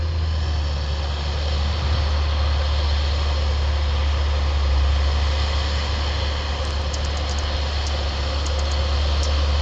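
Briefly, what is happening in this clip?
Diesel engine of a John Deere backhoe loader running steadily while it plows snow.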